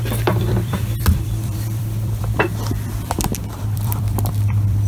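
Handling noise of hands working an electrical cable: scattered clicks and knocks, the sharpest about a second in and a quick few about three and a half seconds in, over a steady low hum.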